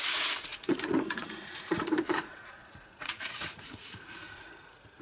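Small plastic bags of diamond painting resin drills crinkling and rattling in short bursts as they are handled, then a pen scratching on paper.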